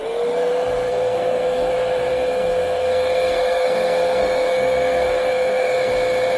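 Handheld hot-air dryer switched on to dry wet acrylic paint: its motor spins up over about a second, then runs with a steady whine and rush of air.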